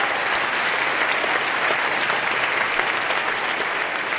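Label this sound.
applause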